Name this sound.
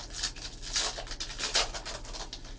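foil wrapper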